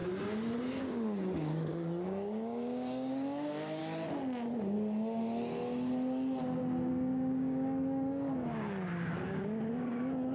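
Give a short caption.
Engine-swapped BMW E30 drift cars revving hard at full throttle, the engine pitch repeatedly climbing and dropping as they slide sideways with the rear tyres spinning and smoking.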